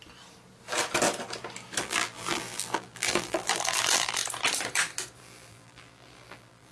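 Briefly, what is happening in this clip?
Action figure packaging being handled and opened, cardboard box and plastic tray.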